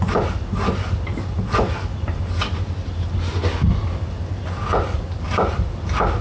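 Kitchen knife dicing a tomato on a thick wooden cutting board: about ten short, sharp knocks of the blade on the wood at an uneven pace, with a pause near the middle.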